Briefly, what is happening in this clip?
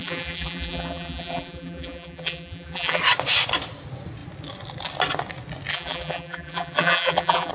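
A pancake sizzling in a cast-iron skillet.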